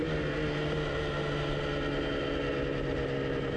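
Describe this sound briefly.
Yamaha RD350's two-stroke parallel-twin engine under way, its pitch climbing and dropping back several times as it is revved through gear changes and eased off. Underneath is a low rush of wind on the microphone. The freshly fitted clutch kit with stiffer springs is pulling without slipping.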